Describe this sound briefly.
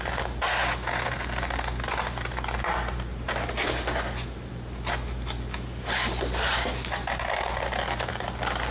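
Small scissors snipping through a sheet of drawing paper in short, irregular cuts.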